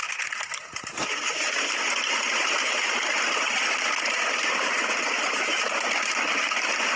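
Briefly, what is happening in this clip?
Wings of a flock of fancy high-flyer pigeons flapping in flight, a dense, rapid fluttering clatter.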